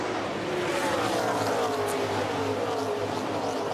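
A pack of NASCAR Cup stock cars running their V8 engines at full throttle at the start of the race. Cars pass the microphone one after another, each engine note falling in pitch as it goes by.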